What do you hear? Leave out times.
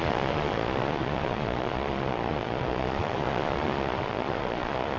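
Mediterranean surf breaking on a sandy beach.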